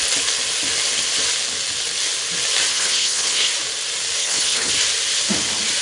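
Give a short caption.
Diced carrots, bell peppers and green beans sizzling steadily in hot oil in a pot, stirred with a spatula.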